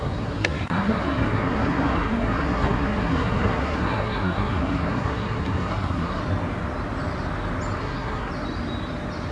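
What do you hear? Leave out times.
Steady outdoor background noise with a low rumble, like distant traffic.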